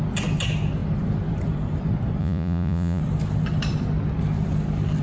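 A few light clinks and clicks of small ceramic plates being handled, over a steady low hum.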